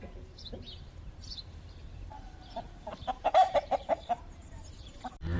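Hens clucking in a short run, with faint bird chirps, then a cow moos once loudly near the end, cut off abruptly.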